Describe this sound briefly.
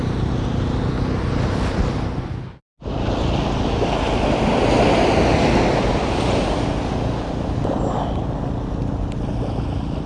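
Small sea waves washing onto the shore, with wind rumbling on the microphone.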